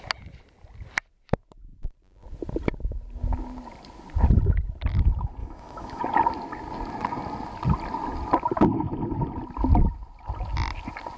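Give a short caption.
Water sloshing and gurgling in uneven bursts with deep rumbles, broken by a few short lulls.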